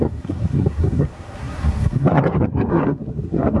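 Wind buffeting the camera microphone: a loud, gusty low rumble that dips briefly and then swells again.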